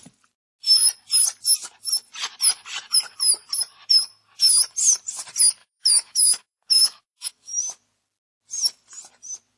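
A rapid string of short, high-pitched animal squeaks and yelps, several a second, each a quick rising or falling glide. They pause briefly near the end, then a few fainter squeaks follow.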